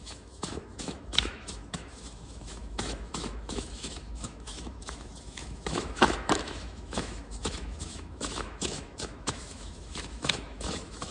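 A tarot deck being shuffled and handled: a faint, irregular run of soft card rustles and clicks, with a few sharper snaps.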